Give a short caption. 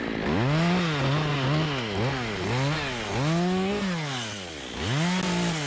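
Chainsaw cutting cypress limbs, its engine revving up and down again and again in quick throttle blips, in several bursts with steadier stretches between.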